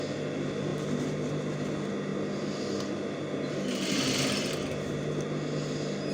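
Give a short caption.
Sewing machine running steadily, stitching a seam through fabric.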